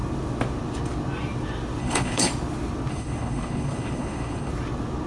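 Objects being handled: one sharp clack about two seconds in and a few faint clicks, over a low steady hum.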